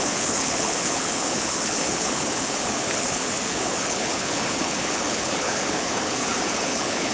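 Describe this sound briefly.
Steady high-pitched insect chorus, a continuous shrill hiss, with a few faint ticks.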